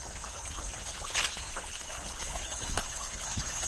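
Outdoor field ambience by a rocky riverbed: a low rumble with many small scattered clicks, two louder knocks about a second and a half and three seconds in, and a faint steady high whine.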